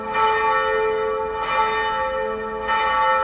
Brussels, Altitude 100, the bells.
PCM D50 internal mics.